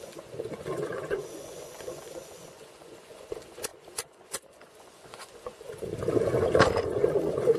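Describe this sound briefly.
Scuba regulator exhaust bubbles heard underwater.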